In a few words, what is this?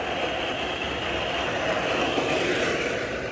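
RC truck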